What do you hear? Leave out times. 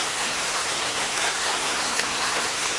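Steady rain falling on a wet sidewalk, lawns and trees: an even hiss dotted with the sharp ticks of single drops.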